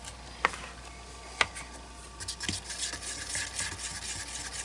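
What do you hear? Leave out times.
Thin wooden stick stirring paint in a small cup, scraping and ticking rapidly against the cup's sides and bottom.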